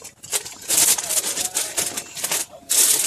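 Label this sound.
rustling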